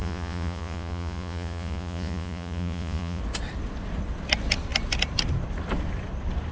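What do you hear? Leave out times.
Riding a bicycle: a steady low rumble of wind on the microphone and tyre noise.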